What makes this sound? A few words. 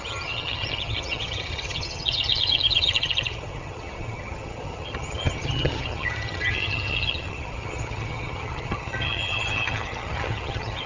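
songbird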